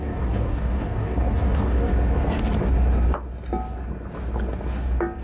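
A ladle stirring a pot of simmering chicken curry, scraping and clicking against the aluminium pot as chopped coriander is mixed in, over a low rumble. The stirring noise is steady for about three and a half seconds, then eases off.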